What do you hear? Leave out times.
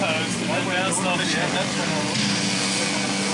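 Gas engine and propeller of a radio-controlled Pitts Special model aerobatic plane droning in flight.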